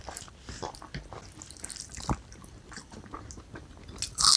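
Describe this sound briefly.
Close-up eating sounds of a person eating rice and curry by hand: wet chewing, lip smacks and the squish of fingers mixing rice with curry, in short irregular bursts.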